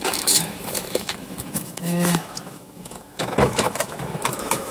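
Handling clicks and rustles inside a parked car as someone shifts about and moves things, with a short low hum just after two seconds and one heavy thud about three and a half seconds in.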